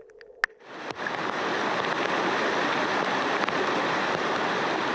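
A sharp click, then fast-flowing creek water rushing over rocks fades in about a second in and holds steady.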